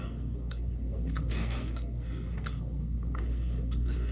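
Scattered soft clicks and mouth sounds of closed-mouth chewing on a bite of mini muffin that she calls kind of hard, over a low steady hum.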